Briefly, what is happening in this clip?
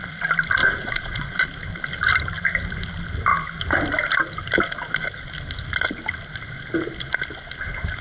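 Underwater ambience picked up by a submerged GoPro action camera.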